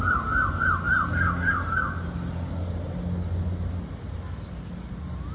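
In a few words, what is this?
vehicle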